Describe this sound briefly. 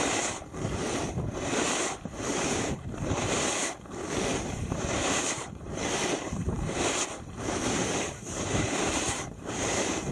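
Edges scraping and hissing over hard, icy early-season snow as a rider slides downhill at speed, with wind rushing over the microphone.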